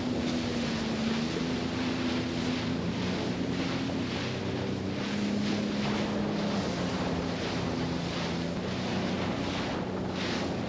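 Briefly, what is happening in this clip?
Sea-Doo GTX personal watercraft engine running under way through rough, choppy water.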